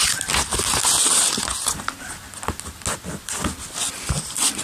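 A sheet of copy paper rustling and crinkling as it is folded by hand, loudest in the first second or so, with scattered sharp clicks and taps as the folds are worked.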